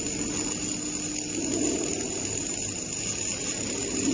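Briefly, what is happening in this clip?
MIG welding arc on steel crackling and sizzling in uneven surges, over a steady high-pitched whine.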